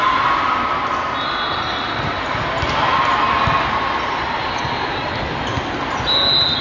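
Echoing din of a large sports hall full of people, with a few sharp thuds of volleyballs hitting the floor or hands. A couple of short high-pitched tones sound about one and a half seconds in and again near the end.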